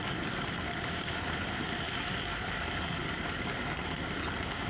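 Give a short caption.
OO-gauge model train running through a track helix, heard from a camera car riding on it: a steady rolling rumble of wheels on rail with motor whine.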